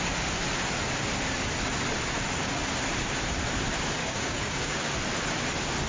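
Waterfall's steady rush of falling water, heard as an even, unbroken hiss.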